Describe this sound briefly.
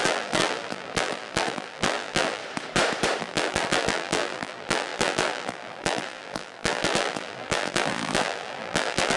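Pangu Fireworks 'Spring Festival' 100-shot report cake firing.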